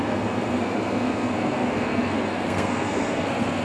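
Steady hum and rush of supermarket freezer cases' refrigeration fans and compressors, with a low hum underneath. A click and a short, faint high beep come about three seconds in.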